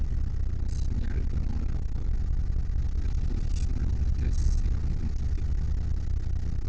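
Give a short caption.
Loud, steady low rumble of a sailing boat underway, heard from inside the cabin, with scattered light clicks and knocks.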